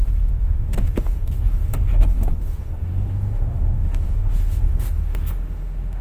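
Low road rumble inside a moving Honda City's cabin, with several sharp knocks from underneath as it goes over rough road. The knocks are the clunk over bumps that the mechanic traces to a worn bushing inside the steering rack and pinion.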